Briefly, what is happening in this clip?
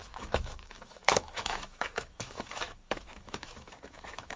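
Cardboard trading-card hobby box being torn open and handled: irregular crinkling, tearing and knocks as the flaps are pulled and the small boxed packs inside are taken out.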